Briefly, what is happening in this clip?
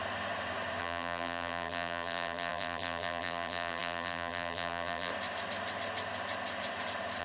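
Small hand ratchet clicking as it unscrews pit-bike engine mounting bolts.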